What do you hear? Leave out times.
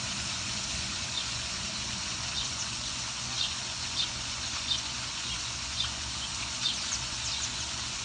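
Outdoor ambience: many short, high-pitched bird chirps or peeps scattered over a steady low rumble.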